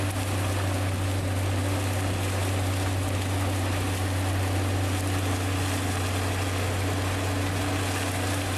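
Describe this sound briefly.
Prinoth AHWI Raptor 800 640-horsepower tracked forestry mulcher working: its engine and spinning mulching rotor make a loud, steady drone at constant speed as the rotor grinds through soil and woody debris.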